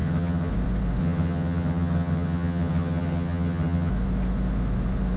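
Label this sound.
engine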